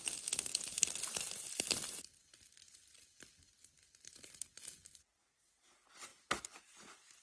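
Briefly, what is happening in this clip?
Ember fire crackling under a rack of beef ribs on a grate of bones: dense, fine crackles.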